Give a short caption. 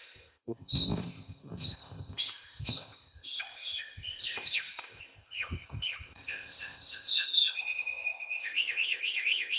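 Samyong songbird singing loudly. Sharp chirps and whistled notes give way to falling notes that run into a long, fast buzzing trill.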